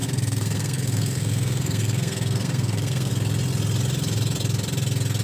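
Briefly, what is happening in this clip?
Motorized outrigger boat's engine running steadily at cruising speed, a constant low chugging drone, with a hiss of wind and water over it.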